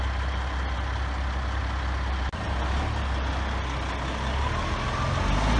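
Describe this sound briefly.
Diesel engine of a Kenworth semi-truck pulling a lowboy trailer as it accelerates past and shifts up through the gears.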